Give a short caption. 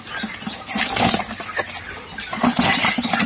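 Live climbing perch wriggling and flapping in a woven bamboo basket: irregular rustling and light taps of the fish against the cane.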